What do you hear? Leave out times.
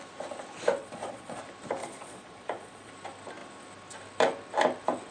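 Screwdriver turning small screws into a circuit board in a CD player's metal chassis.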